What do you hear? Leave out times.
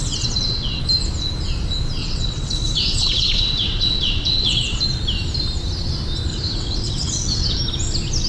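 Several small birds singing at once, a continuous tangle of quick chirps, trills and falling whistles, over a faint low rumble of wind or distant traffic.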